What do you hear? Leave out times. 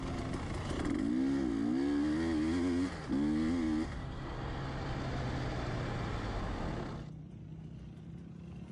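Two-stroke KTM dirt bike engine heard from the rider's helmet camera, revving up and down repeatedly as the rider works the throttle through corners, over a rush of wind and dirt noise.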